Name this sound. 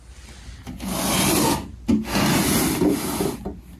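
rubbing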